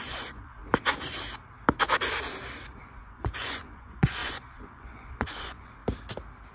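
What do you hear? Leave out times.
Cornstarch being scraped and pressed with a utensil on a plate around a bar of soap: irregular short, crunchy scrapes.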